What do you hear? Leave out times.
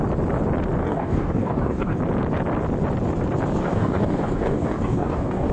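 Wind rushing over the built-in microphone of a camera on a moving motor scooter, with the scooter's engine and the surrounding motorbike traffic underneath; loud and steady throughout.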